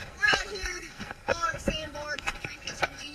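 A boy talking in a high voice, with two sharp knocks about half a second in and near the end.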